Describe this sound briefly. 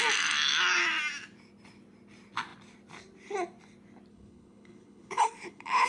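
Infant crying over a pacifier her twin has taken.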